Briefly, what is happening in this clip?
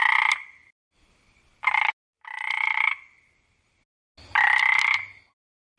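A frog croaking.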